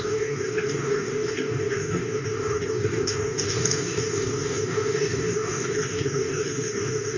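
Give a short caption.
Batter-coated eggplant slices deep-frying in hot oil in a kadhai: a steady sizzle and bubbling with a few small pops.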